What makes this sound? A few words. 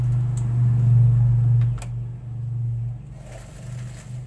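hum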